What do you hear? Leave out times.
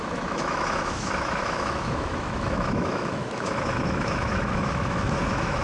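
Heavy lorries with their engines running, with road traffic noise; the sound changes abruptly several times.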